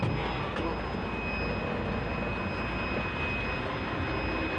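Steady engine and road rumble of a heavy truck heard inside its cab while driving, with a thin, steady high whine over it. Two sharp knocks come within the first second.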